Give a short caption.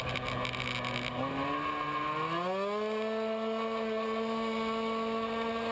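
Tuned racing scooter's engine at full throttle, heard from on board.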